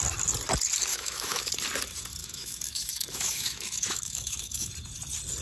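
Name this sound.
dry brush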